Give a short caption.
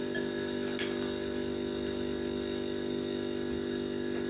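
A steady electrical hum.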